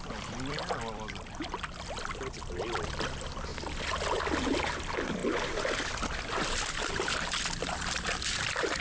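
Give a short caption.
Black Labrador retriever swimming and wading through shallow pond water with a retrieved duck, making sloshing and splashing sounds.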